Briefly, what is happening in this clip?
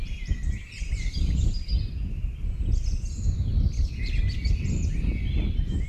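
Many small songbirds chirping and singing together over a strong, uneven low rumble of wind on the microphone.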